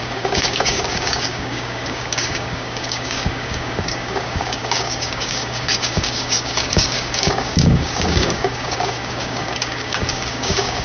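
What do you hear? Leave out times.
Slightly thick colored drawing paper being folded and pressed into shape by hand: irregular crinkling and rustling with scattered sharp crease clicks.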